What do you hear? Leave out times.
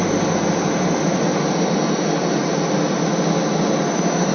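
Portable induction hob running under a pan of water: its cooling fan whirring steadily.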